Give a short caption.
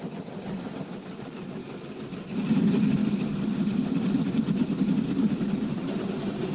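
An automatic car-wash machine heard from inside the car: a steady mechanical rumble with water spraying onto the car body.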